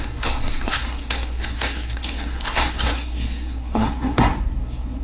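Plastic shrink wrap being torn and pulled off a box of trading cards, heard as scattered sharp crackles that thin out near the end.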